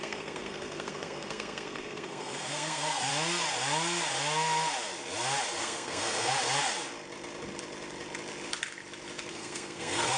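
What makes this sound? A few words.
chainsaw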